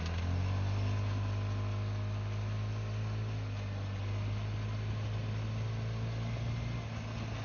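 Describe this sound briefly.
Go-kart engine running while driving along a paved street.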